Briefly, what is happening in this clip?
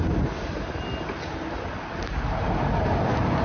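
Hong Kong double-decker tram running along the street.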